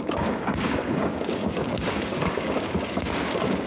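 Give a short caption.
Many New Year fireworks going off at once: a continuous rumble of booming bursts and crackling from rockets.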